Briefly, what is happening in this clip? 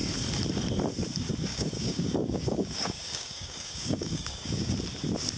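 A person walking through tall dry grass and brush, the stalks rustling and swishing at each step, with wind buffeting the microphone.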